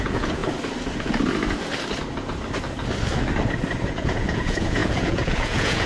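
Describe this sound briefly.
Enduro dirt bike under way on a rough trail.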